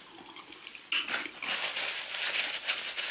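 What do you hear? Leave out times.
Close-miked eating sounds from sucking and picking meat off a pepper-soup catfish head: sharp wet smacks and sucks.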